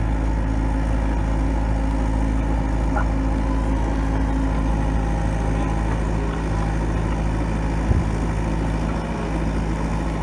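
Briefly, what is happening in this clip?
Mini excavator's diesel engine running steadily under work while its bucket moves soil, with a few faint knocks.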